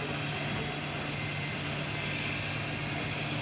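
Radio-controlled scale model trucks running, a steady diesel-like engine drone from their sound modules with faint electric whines rising and falling.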